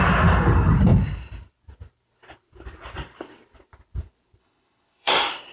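Handling noise from a camera being moved about: a rubbing rustle lasting under two seconds, a few faint ticks and a click, then another short rustle near the end.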